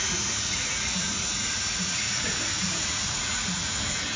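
Electric tattoo machine buzzing steadily as it works the needles into skin.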